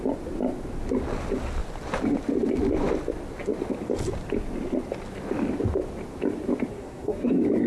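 Hog grunting: a run of short, low, rough grunts with scattered clicks, as from boars or a boar call.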